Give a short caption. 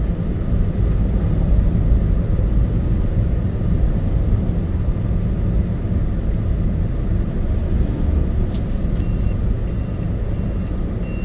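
Steady engine and road rumble of a car driving, heard from inside the cabin.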